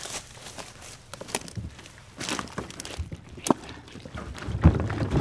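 Footsteps and rustling through dry leaves and brush, with scattered snaps, then the heavier thumps and scrapes of someone climbing into a kayak, loudest about four and a half seconds in.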